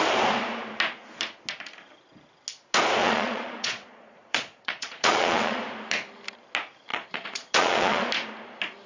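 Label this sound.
pistol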